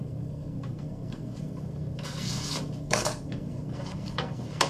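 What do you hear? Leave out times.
Paper rustling and crinkling as a manila envelope is handled, opened and its papers pulled out.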